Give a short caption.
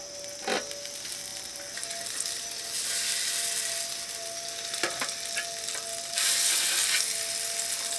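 Buttered, sugared French toast sizzling in a square aluminium mess tin over a low gas flame, with metal tongs clicking and scraping against the tin. The clicks come first.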